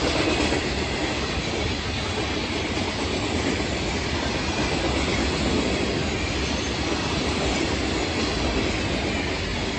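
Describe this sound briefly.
Florida East Coast Railway rock train's hopper cars rolling past: a steady, loud rumble of steel wheels on the rails.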